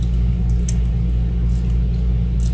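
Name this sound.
vape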